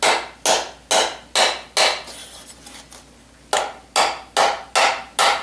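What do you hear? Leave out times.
Small hammer tapping the edges of a Stihl MS660 chainsaw muffler down over its spark-arrestor screen, so the screen sits tight and seals.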